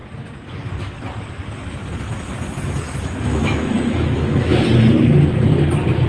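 Low rumble of a passing motor vehicle, growing louder and loudest about four and a half seconds in.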